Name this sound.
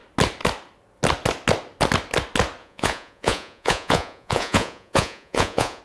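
knee slapping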